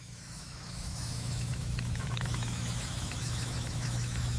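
Aerosol spray-paint can spraying continuously onto the surface of a bucket of water, a steady hiss.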